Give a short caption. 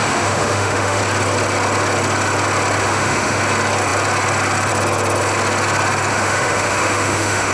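Milling machine cutting steel with a 14 mm high-speed steel two-flute slot drill, a steady machining sound as the cutter feeds through the clearance slot for a screw head.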